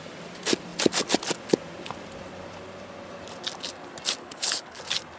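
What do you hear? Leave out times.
Chunky high-heeled platform booties stepping and hopping on concrete pavement: clusters of quick sharp heel clicks and scuffs with short pauses between them.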